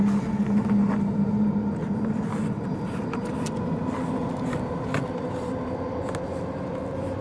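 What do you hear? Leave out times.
Hands pressing a thin dash-cam power cable into the car's headliner and pillar trim.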